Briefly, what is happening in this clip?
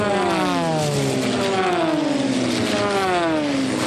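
Single-engine propeller race planes (Lancairs and a Glasair) flying past at racing speed one after another.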